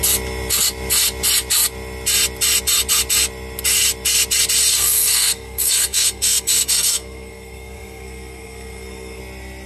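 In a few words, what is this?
air blow gun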